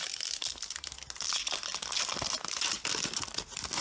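Foil wrapper of a Pokémon TCG Burning Shadows booster pack being torn open and crinkled by hand: a dense run of quick, sharp crackles.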